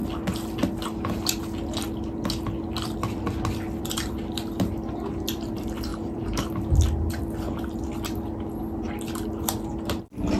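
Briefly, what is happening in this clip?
Close-up eating sounds: people chewing and crunching rice, crisp fried potato strips, battered fried eggplant and cucumber, with many small sharp clicks of bites. A steady low hum runs underneath.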